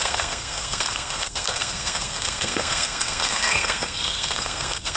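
Outdoor nature ambience with a steady hiss, a few short bird chirps about four seconds in, and two sharp clicks.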